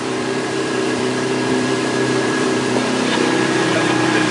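Hardy Navigator motor boat's engine running steadily underway, a level drone with a steady hiss over it, heard from inside the boat's cabin.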